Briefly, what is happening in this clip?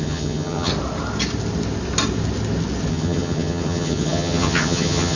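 Chopped onion and capsicum sizzling in a little mustard oil in a steel kadai, with a spoon stirring and now and then clinking against the pan.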